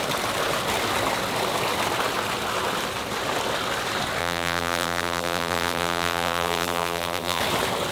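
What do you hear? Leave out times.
Water and live shiners gushing out of a wide pipe and splashing into a concrete holding tank: a steady rushing, splashing pour as the bait fish are pumped over from a delivery truck.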